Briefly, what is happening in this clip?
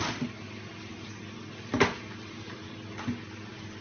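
Kittens playing with a cardboard box on a hard floor: irregular knocks, scrapes and clatters of the box and of paws as they bat and tumble against it.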